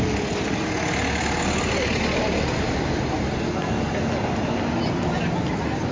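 Busy pedestrian street ambience: a steady low rumble under a mix of passers-by's voices and general street noise.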